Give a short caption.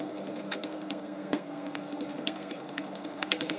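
Shallots, garlic, candlenuts and bird's-eye chillies being crushed by hand in a stone mortar: irregular light clicks and knocks of hard ingredients and stone against stone. A steady low hum sits underneath.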